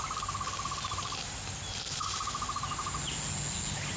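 An animal's rapid pulsed trill, given twice, each about a second long and about two seconds apart, over a steady high-pitched insect hiss and a low outdoor rumble.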